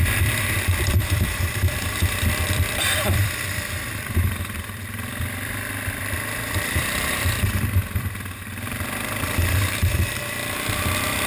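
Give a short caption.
ATV engine running as the quad drives over grass.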